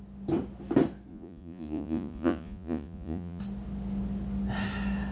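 Metal hand tools being handled off-camera: about six separate knocks and clinks in the first three and a half seconds, then a short higher-pitched scrape near the end.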